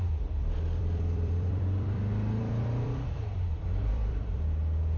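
A 2332 cc air-cooled Volkswagen flat-four stroker engine with dual Weber IDF 44 carburettors, pulling the bus along as heard from inside the cab. The engine note rises under acceleration and drops sharply at a gear change a little past three seconds in, then runs steady.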